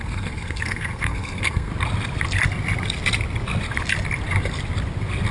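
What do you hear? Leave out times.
Kayak paddling: the paddle blades dip and splash, and water drips and patters near the bow in an uneven series of small splashes.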